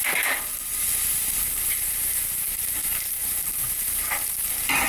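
Steaks sizzling steadily on a hot cast iron grill pan, with the sizzle briefly louder twice: about half a second in and again near the end.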